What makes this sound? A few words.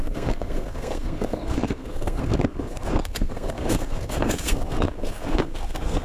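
ice chewing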